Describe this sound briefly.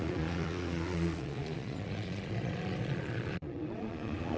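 Supermoto racing motorcycle engines revving hard.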